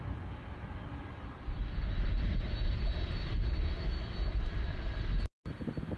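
Jet airliner engine noise: a steady rumble that grows louder about one and a half seconds in, cut off briefly near the end.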